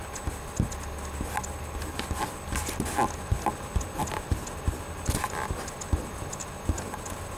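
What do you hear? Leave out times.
Irregular light clicks and knocks, coming singly and in small clusters.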